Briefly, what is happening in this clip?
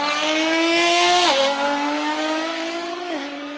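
A high-revving car engine accelerates through the gears, its pitch climbing and dropping sharply at two upshifts.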